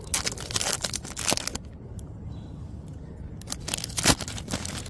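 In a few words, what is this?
card pack wrapper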